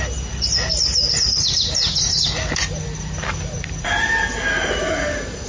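A small bird chirps a fast run of high, falling notes for about two seconds, then a rooster crows once, a pitched call lasting about a second and a half. A single sharp click comes between them.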